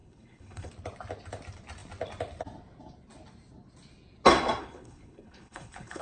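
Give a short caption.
Spatula stirring pancake batter in a plastic mixing bowl: rapid clicking and scraping in spells.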